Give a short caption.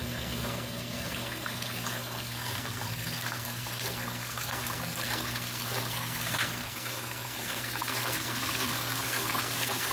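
LG Twin Wash Mini pedestal washer agitating a load of clothes in water: a steady motor hum under swirling, sloshing water.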